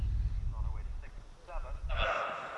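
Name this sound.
horse hooves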